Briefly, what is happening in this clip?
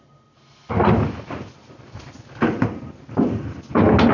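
A tall wooden cabinet and a wooden furniture dolly knocking and thudding as the cabinet is tipped and set down onto the dolly.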